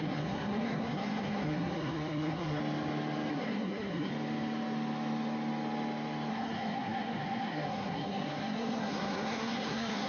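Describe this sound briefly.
Small boat's motor running steadily at an even speed.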